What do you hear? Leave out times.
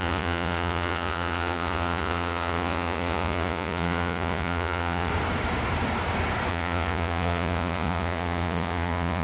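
Boeing 767 jet airliner on approach and landing.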